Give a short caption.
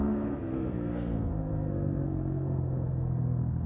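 KTM 690 SMC-R single-cylinder supermoto engine heard on board, its revs climbing and falling repeatedly as it accelerates, shifts gear and slows.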